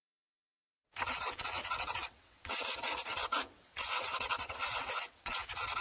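A pen scratching quickly across paper in four runs of handwriting strokes, with short pauses between them, after about a second of silence.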